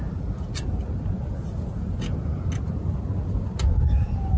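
A handful of light, sharp clicks and faint scraping as a threaded steel stud is turned by hand in the Watts link stud hole of the rear axle housing, over a low rumble that swells about four seconds in.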